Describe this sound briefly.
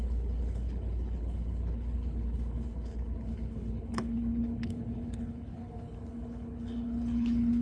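Keisei Skyliner express train heard from inside a carriage as it slows along the station platform, with a low rumble from the running gear.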